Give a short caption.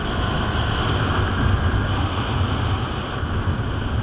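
Wind rushing and buffeting over the microphone of a riding Peugeot Metropolis 400 scooter with no windshield, over the scooter's running engine and road noise.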